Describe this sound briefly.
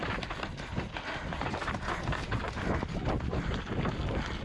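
Mountain bike on a dry dirt and rock downhill trail, heard from a helmet camera.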